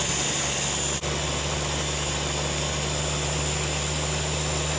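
Countertop blender motor running steadily at high speed, pureeing soaked guajillo chiles, carrots and onions with broth. The level drops slightly about a second in.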